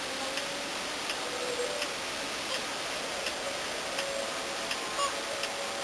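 Regular mechanical ticking from the camera, about three ticks every two seconds, over a steady hiss. Faint, drawn-out whooper swan calls sound in the background, clearer near the end.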